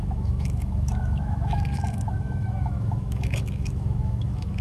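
Shells of hard-boiled duck eggs crackling and crunching in small irregular clicks as they are peeled by hand over a pot of water.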